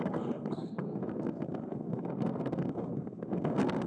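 Wind buffeting a phone's microphone: loud, steady rumbling noise with frequent crackles that covers the other sounds.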